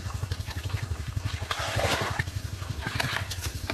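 Water sloshing and splashing as hands grope through a submerged hollow for fish, the strongest splash about two seconds in. Underneath runs a steady low engine putter of roughly a dozen beats a second.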